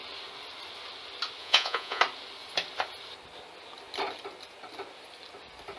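Steel spoon clicking against a steel pot of hot water as salt is stirred in, then soya chunks tipped in by hand: a string of light clicks and taps over a faint steady hiss.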